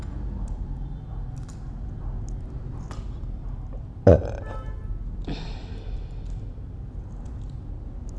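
A person burps once, short and loud with a sharply falling pitch, about halfway through. It sits among small clicks and cracks of crab shell being pulled apart by hand, and a brief hissing rush follows about a second later.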